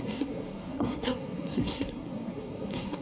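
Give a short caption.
Kitchen knife dicing boiled octopus on a cutting board: irregular knocks of the blade striking the board.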